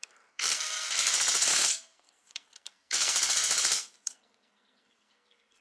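Impact wrench hammering a bolt tight through a socket extension, in two bursts of about a second each, the second shorter.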